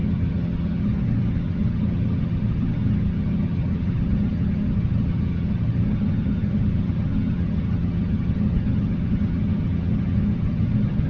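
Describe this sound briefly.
Nissan GT-R R35's twin-turbo 3.8-litre V6 idling steadily through its stock quad exhaust, warming up after a cold start.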